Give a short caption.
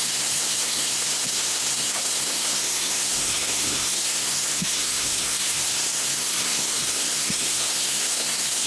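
Steam escaping with a steady, continuous hiss from a narrow-gauge steam locomotive standing with its train.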